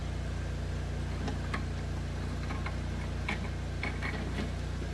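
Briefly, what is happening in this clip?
Pressure washer's engine running steadily at a constant pitch.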